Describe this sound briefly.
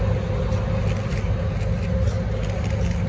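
Freight train of empty intermodal container flat wagons rolling slowly past close by behind Class 90 electric locomotives: a steady low rumble of wheels on rail with a steady hum and scattered light clicks.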